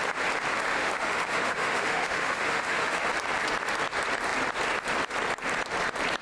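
Audience applauding, the dense clapping thinning to more scattered individual claps near the end.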